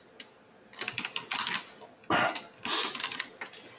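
Computer keyboard being typed on, in several quick runs of keystrokes starting about a second in.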